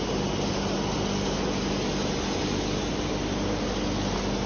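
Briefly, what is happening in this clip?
Foam tape coating machine running.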